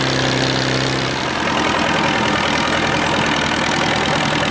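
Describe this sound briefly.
Diesel engines of vintage Fiat tractors running under load as they pull ploughs.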